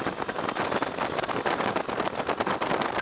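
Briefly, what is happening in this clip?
Steady rush of wind over the microphone of a camera on a moving motorcycle at road speed, with road noise mixed in.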